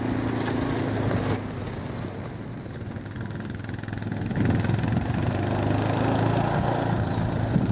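Yamaha Rhino side-by-side utility vehicle's engine running as it drives, getting louder about halfway through.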